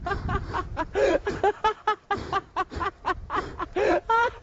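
Men talking excitedly in Russian, voices close to the microphone, with a brief low rumble at the start.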